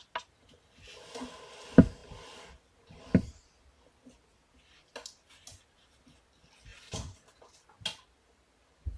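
Rustling and scattered knocks of a person shifting on the floor and handling kittens, with a stretch of rubbing about a second in and two louder thumps about two and three and a half seconds in.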